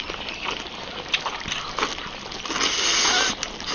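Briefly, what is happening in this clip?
A man eating saucy stew over rice from a bowl held to his mouth: chewing, slurping, and chopsticks clicking against the bowl in irregular bursts. Short animal calls sound now and then.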